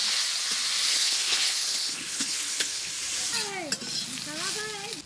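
Turmeric-coated koi fish pieces sizzling as they fry in hot oil in a steel kadai, stirred and turned. The sizzle is loudest for the first two seconds and then eases off.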